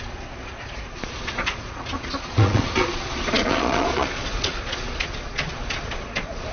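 Chickens in a wire-mesh coop, quiet: scattered small clicks and taps, a single thump about two and a half seconds in, and a short stretch of soft clucking a second later.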